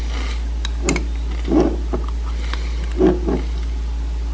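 A steady low rumble, over which come a few short, soft knocks and scrapes as a glass jar of bouillon paste is opened and a metal spoon dips into it.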